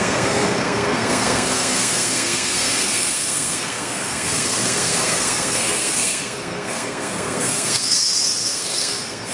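Loud, steady machinery noise with a few faint steady tones, and a brief high whine about eight seconds in.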